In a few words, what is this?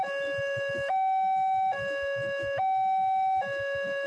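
level crossing alarm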